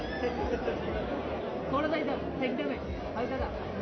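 Many people talking at once, an overlapping chatter of voices, with a man saying 'bas bas' ('enough, enough') near the end.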